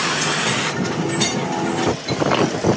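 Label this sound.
workshop machinery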